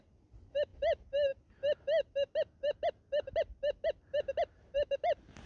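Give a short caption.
Minelab Gold Monster 1000 metal detector sounding a good target.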